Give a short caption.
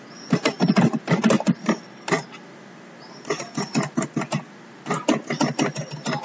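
Computer keyboard being typed on: bursts of quick key clicks with short pauses between them, ending in a run of repeated single key presses.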